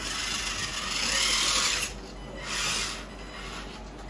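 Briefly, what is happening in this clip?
Radio-controlled scale model tractor's small electric drive motor and gearbox whirring in stop-start bursts as it is driven with a big model trolley in tow.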